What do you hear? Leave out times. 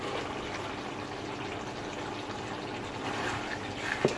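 Chickpea and chicken keema curry simmering in a frying pan, its remaining liquid bubbling as it cooks down, while a wooden spatula stirs it. The spatula knocks against the pan a few times.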